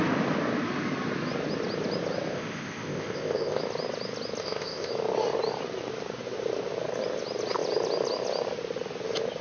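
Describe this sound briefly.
Chorus of common frogs at a spawning gathering in a pond: many soft, low purring croaks overlapping without a break.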